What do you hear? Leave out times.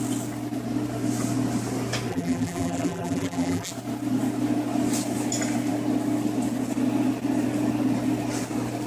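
A small motor hums steadily, with a few light clicks and taps from the needle, syringe and glass vial being handled.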